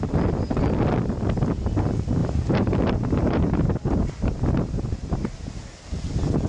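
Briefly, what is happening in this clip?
Strong wind buffeting the camera's microphone, a loud low rumble that rises and falls unevenly with the gusts.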